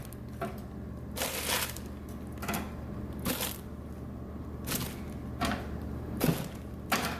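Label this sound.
kitchen tongs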